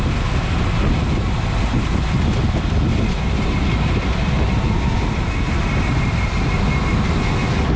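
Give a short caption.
Wind buffeting the microphone of a camera on a bicycle ridden at racing speed: a steady, heavy low rumble of wind noise.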